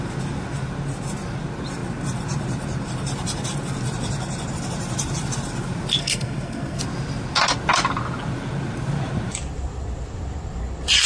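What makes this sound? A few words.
fountain pen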